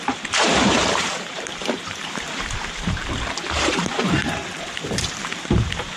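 Water from a plastic bucket tipped over a boat's side, splashing into the sea for about a second, then softer sloshing as the bucket is dipped over the side again. A sharp knock near the end.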